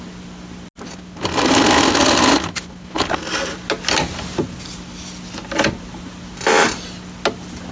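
Domestic sewing machine running for just over a second, zigzag-stitching knit fabric, then a series of light clicks and short handling noises at the machine.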